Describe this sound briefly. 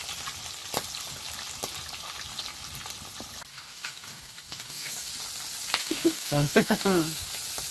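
Food frying and sizzling in a pan, stirred with a spoon that clicks and scrapes against it now and then.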